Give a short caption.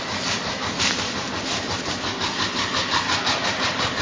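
A heavy vehicle on the move with a fast, even clatter and a steady running noise.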